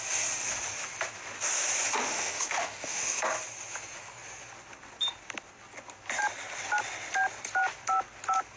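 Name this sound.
telephone keypad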